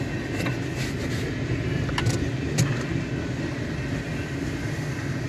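Freight train of double-stacked container cars rolling past, a steady low rumble heard from inside a car, with a few sharp clicks.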